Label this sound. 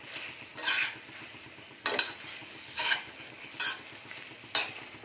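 stirring spoon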